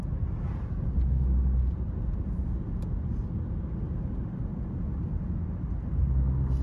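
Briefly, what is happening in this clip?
Car road noise heard from inside the cabin while driving: a steady low rumble of tyres and engine that swells louder several times.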